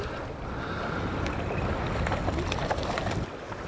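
Wind buffeting the microphone and water slapping the hull of a drifting fishing boat, a steady low rumble with a few light clicks of gear.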